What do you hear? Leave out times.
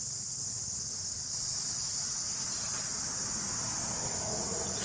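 Loud steady high-pitched drone of insects, over a low steady hum like a distant engine.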